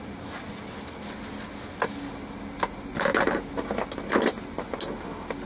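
Handling noise: a few light clicks and two short rattling clatters of small hard objects being moved about, loudest around three and four and a half seconds in, with a sharp click about five seconds in.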